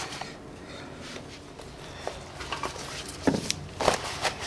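Large banana leaves rustling and crinkling as gloved hands press and smooth them into a clay pot: a scatter of short, soft rustles, louder and closer together in the second half.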